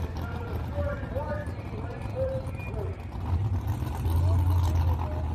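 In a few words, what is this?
race car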